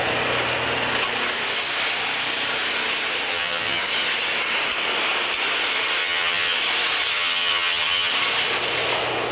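Brush chipper running loud and steady as tree branches are fed in and chipped into mulch. The dense grinding noise cuts in abruptly just after the start.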